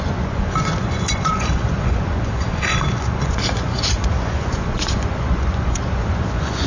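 A few sharp metallic clinks, some ringing briefly, as the knife and chopsticks rattle against a small oiled frying pan being lifted and set on stones over a wood fire.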